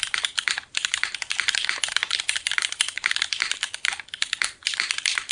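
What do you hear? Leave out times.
Fast, continuous typing on mechanical keyboards with linear switches.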